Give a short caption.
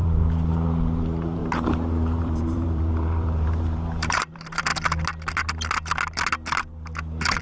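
A steady low engine hum runs.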